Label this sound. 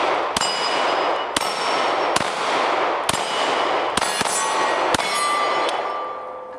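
pistol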